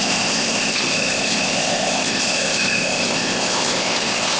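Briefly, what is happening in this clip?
Leaf blower running steadily, a constant whine whose pitch wavers slightly over a rush of air, as it blows peat moss.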